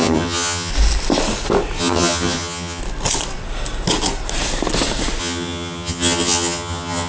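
A cardboard box in a clear plastic shipping mailer being handled and a box cutter being readied: irregular rustling, scraping and clicking.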